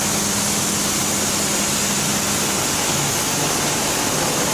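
Automatic car wash running: rotating brushes scrubbing along a car's side under water spray, a steady hissing wash, with a faint low machine hum that drops in pitch about three seconds in.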